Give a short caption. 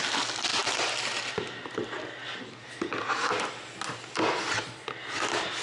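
Plastic shrink wrap crinkling and crackling in irregular bursts as it is picked at and peeled off a sealed trading-card box.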